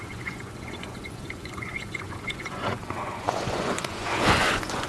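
Distilled water poured from a jug into a flooded lead-acid battery cell, a faint thin trickle into the filler hole. About three seconds in, louder rustling handling noise takes over.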